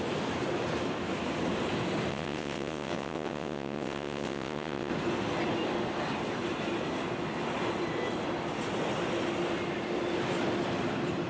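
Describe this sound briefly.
Cars of a double-stack intermodal freight train rolling past: a steady, loud rumble of steel wheels on rail with a droning tone underneath and scattered clicks as wheels cross rail joints.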